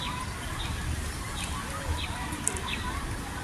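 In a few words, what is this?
bird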